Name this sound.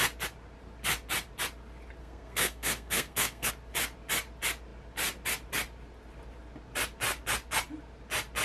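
aerosol spray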